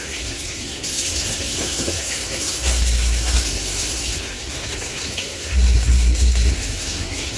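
Kitchen sink faucet running while hands are washed under it, a steady splashing hiss. Two low rumbles stand out, about two and a half and five and a half seconds in.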